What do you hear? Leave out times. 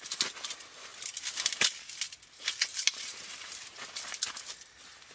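Folding camp cot being unfolded and set up: fabric rustling with an irregular string of sharp clicks and knocks from the frame.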